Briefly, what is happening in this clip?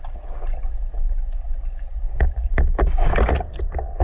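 Underwater sound picked up by a camera in its housing as a freediver descends: a steady, muffled low rumble of water.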